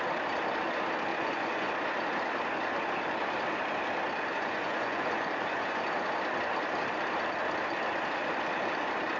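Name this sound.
diesel railcar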